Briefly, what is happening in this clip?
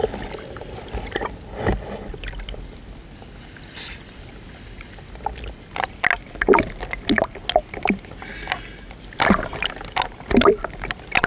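Water sloshing and lapping.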